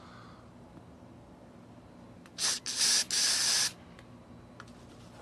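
Aerosol can of Raid Max Wasp & Hornet insecticide spraying at a wasp nest in three loud hissing bursts, starting nearly two and a half seconds in: a short one, then two longer ones.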